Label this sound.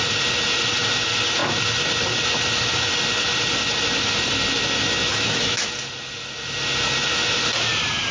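table saw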